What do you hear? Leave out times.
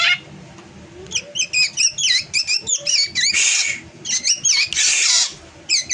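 Caged drongo singing a long, varied run of quick whistles, chirps and chattering notes, mixed with harsh rasping bursts.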